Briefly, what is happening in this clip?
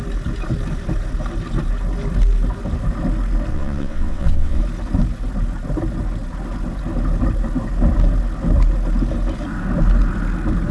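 Wind buffeting the microphone and water rushing along a kite-pulled kayak under way: a continuous low rumble that keeps wavering in level.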